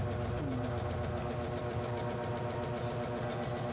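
Steady low hum of a running motor, even in level throughout.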